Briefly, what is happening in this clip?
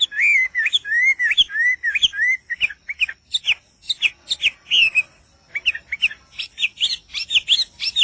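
Chinese hwamei singing: a long, nearly unbroken run of quick, varied whistled phrases.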